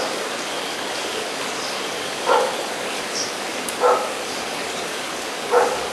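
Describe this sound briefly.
Steady hiss of heavy rain.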